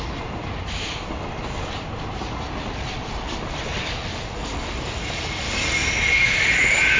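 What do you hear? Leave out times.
Freight train passing at speed: a steady rumble of wheels on rail with irregular clacks over the rail joints.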